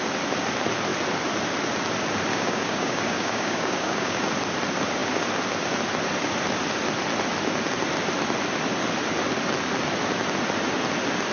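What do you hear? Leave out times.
Debris flow: a surge of muddy water, gravel and boulders moving down a channel in moraine, heard as a steady rushing noise.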